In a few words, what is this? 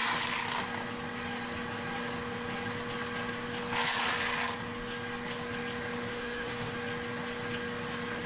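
chocolate chips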